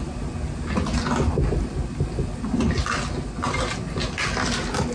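A spoon stirring thick cake batter in a glass mixing bowl: irregular soft scrapes and clicks of the spoon against the glass.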